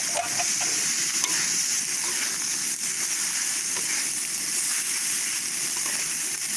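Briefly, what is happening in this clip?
Stir-fry of papaya flowers and salted fish sizzling steadily in a wok while a metal spatula stirs and tosses it, with faint light scrapes.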